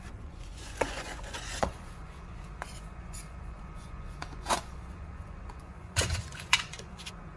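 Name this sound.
wood handling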